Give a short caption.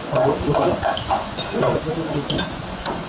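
Scattered light clicks and clinks of chopsticks and spoons against bowls and dishes.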